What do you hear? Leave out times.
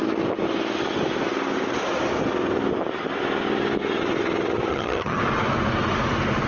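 Road traffic passing: vehicle engines running steadily.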